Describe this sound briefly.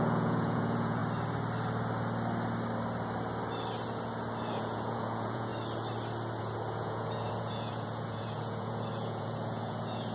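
Insect chorus chirping steadily: a high continuous trill and a slower, evenly repeating chirp.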